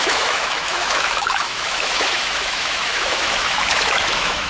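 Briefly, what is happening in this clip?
Moving water: a steady rushing hiss with small scattered splashes.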